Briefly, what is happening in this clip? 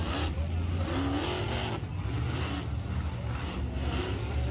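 Engines of off-road race vehicles running under load as they climb a rock course, a steady low drone that swells and eases, with crowd chatter over it.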